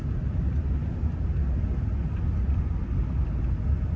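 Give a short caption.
Steady low rumble of road and engine noise heard inside a moving vehicle at highway speed.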